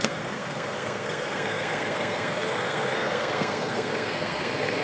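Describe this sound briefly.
2012 Mazda 6 idling, heard from underneath the car by the exhaust pipe: a steady engine and exhaust noise with a constant hum, growing slightly louder. The owner says it sounds like an old car and blames a loose seal where the pipe joins the muffler.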